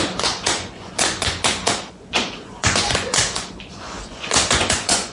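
Hand slaps in four quick runs of three or four, about five a second: fists pounding on open palms to count off rounds of rock, paper, scissors.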